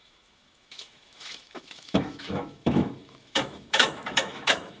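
A thin rod strung with raw chicken legs knocking and rattling as it is set onto the rack of a wooden smokehouse: a run of sharp knocks with a few metallic clinks, starting about one and a half seconds in and loudest about three and a half seconds in.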